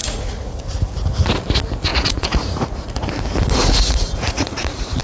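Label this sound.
handling noise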